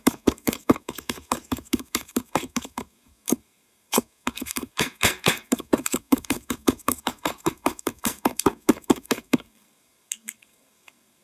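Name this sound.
slime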